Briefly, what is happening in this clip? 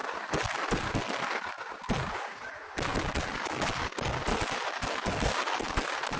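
Vedikettu, Kerala temple-festival fireworks, going off in a dense barrage: a rapid, unbroken string of bangs and cracks too fast to count.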